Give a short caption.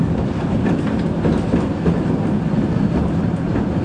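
A 2 ft 6 in narrow-gauge diesel locomotive running along the line, heard from beside its cab: a steady engine and running noise with the wheels clicking over the rails.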